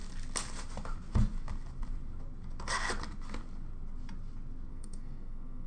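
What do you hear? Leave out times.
A cardboard box of 2008-09 Upper Deck hockey card packs being torn open and the foil packs ripped and crinkled by hand, in repeated rustling bursts, with a few sharp knocks.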